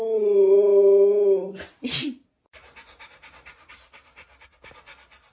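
A Siberian husky howls one long, steady note for about two seconds, then gives a short, higher cry. After that a Rottweiler pants quickly and evenly.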